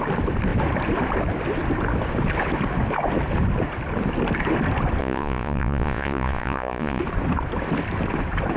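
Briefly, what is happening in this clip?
Water splashing and lapping against an Intex Challenger K1 inflatable kayak under way into a headwind.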